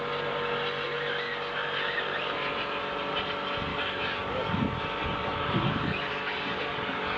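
Several 1/10-scale electric 2WD RC buggies racing on a dirt track: a steady whine of their motors and gears over a hiss, with low thumps about four and a half and five and a half seconds in.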